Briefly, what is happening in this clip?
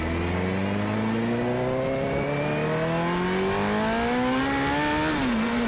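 Honda CBR sport bike's inline-four engine through a Remus aftermarket exhaust, heard from the rider's seat: it revs up through two quick upshifts with sharp pitch drops.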